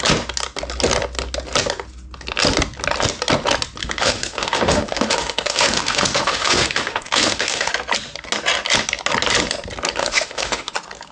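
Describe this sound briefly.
Clear slime being squished and kneaded by hand, giving a continuous run of fast, irregular wet clicks.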